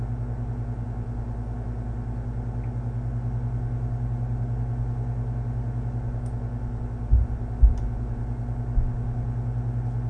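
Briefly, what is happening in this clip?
Steady low background hum with a droning pitch, the recording's room or equipment noise.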